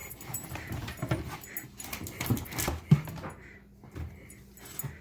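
A dog whining softly while it paws at a fish tank, with a few sharp taps, mostly in the first half, as its paw or claws hit the glass. A faint steady low hum runs underneath.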